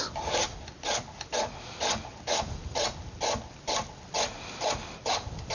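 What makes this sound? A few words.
knife chopping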